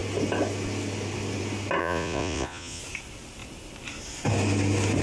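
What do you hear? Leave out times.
A bottle knocks sharply against a ceramic washbasin.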